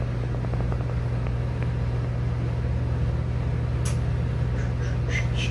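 Steady low hum with even background noise, like a fan or appliance running in a small room, with a sharp faint click about four seconds in and a few faint high ticks near the end.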